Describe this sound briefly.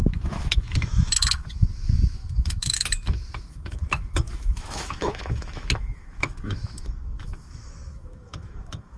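Hand tools working on the shift-linkage and shifter-bracket bolts under a car: irregular metal clinks and knocks.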